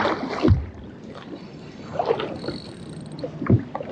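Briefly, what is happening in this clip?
Water splashing and sloshing at a boat's side, mixed with a fleece sleeve rubbing across the microphone, and two dull knocks.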